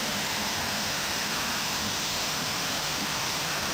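A pack of motocross bikes racing past at full throttle, their engines blending into one loud, steady noise.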